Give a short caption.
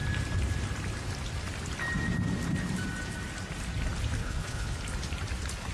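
Steady rain with low rolling thunder.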